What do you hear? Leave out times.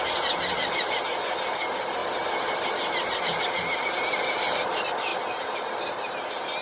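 Electric nail drill with a sanding band bit grinding down an acrylic nail in repeated passes, the high gritty sanding sound breaking off briefly each time the bit lifts, over a steady motor hum.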